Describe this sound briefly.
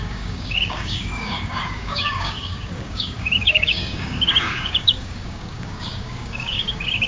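Muscovy ducklings peeping in quick runs of short, high notes, over and over.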